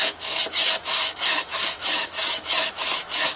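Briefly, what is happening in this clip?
Wooden-framed bucksaw cutting through a firewood log.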